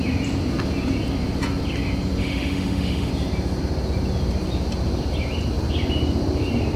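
Outdoor background noise with small birds chirping in short, repeated notes, and one sharp click near the end.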